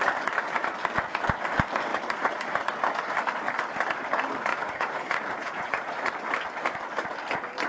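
Audience applauding: a steady dense patter of many hands clapping, easing slightly near the end.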